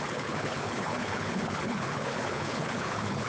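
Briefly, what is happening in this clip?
Shallow stream rushing over a low stone ledge and splashing among rocks: a steady, unbroken rush of water.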